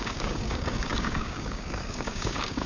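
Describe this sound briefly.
2021 Giant Reign Advanced Pro 29 full-suspension mountain bike riding down a dry dirt and rock trail: a steady rush of tyre and wind noise, broken by frequent small knocks and rattles as the bike rolls over rocks, heard through a chest-mounted action camera.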